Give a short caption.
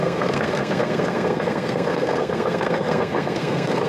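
Engine of a miniature railway locomotive running steadily as the train moves along.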